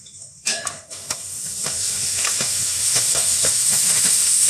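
Raisins and almonds frying in hot oil in a metal pot. The sizzle starts faint and builds to a steady hiss. A spoon stirring them clicks and scrapes against the pot, and there is a sharp knock about half a second in.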